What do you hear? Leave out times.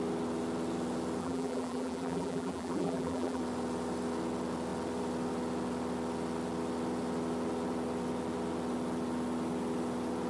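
Cessna light aircraft's piston engine and propeller running steadily, a loud even drone with a strong low hum.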